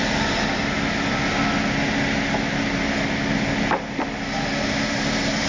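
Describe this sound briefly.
ZMAX woodworking machine running steadily while its cutting head works through a timber on the feed carriage.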